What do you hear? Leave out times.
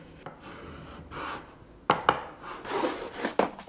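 Plywood parts being handled on a workbench: scattered light knocks and taps of wood on wood, and scraping rubs as plywood arms slide against a plywood box side.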